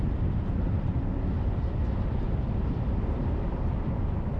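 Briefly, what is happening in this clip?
A vehicle driving on a dirt gravel road: a steady rumble of engine and tyres on the loose surface.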